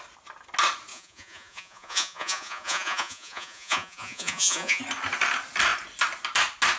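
Steel bars of an appliance stand sliding and clacking into its plastic corner pieces, with scraping in between. There is a sharp knock about half a second in and a run of quick clicks near the end.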